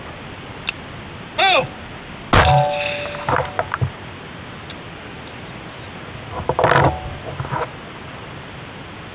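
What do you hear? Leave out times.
Sharp metallic clanks and clicks from handling the Browning Silver 12-gauge shotgun that the camera is mounted on, several ringing briefly.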